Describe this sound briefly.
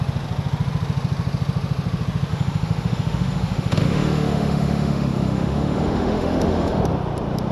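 Vespa GTS 250 i.e. scooter's single-cylinder four-stroke engine running under way in city traffic.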